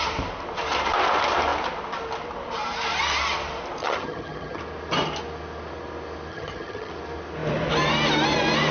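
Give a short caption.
Komatsu 911 wheeled forest harvester at work.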